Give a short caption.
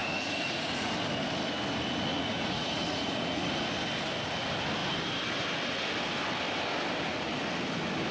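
Jet airliner's engines running at high power.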